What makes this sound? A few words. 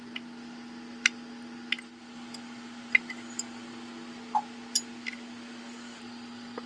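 angle grinder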